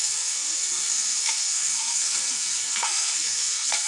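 Water spinach stir-frying in a hot wok, sizzling steadily, with a few short clicks about midway and near the end.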